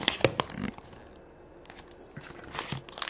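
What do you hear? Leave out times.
Crinkly plastic wrapper of a Shopkins blind pack being crumpled and torn open by hand, with rustling of the folded paper collector's guide.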